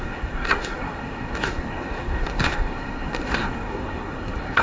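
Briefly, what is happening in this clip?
Kitchen knife slicing green chillies on a cutting board: sharp, irregular taps of the blade on the board, about eight in all, three louder than the rest.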